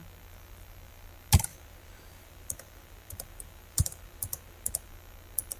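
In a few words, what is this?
computer keyboard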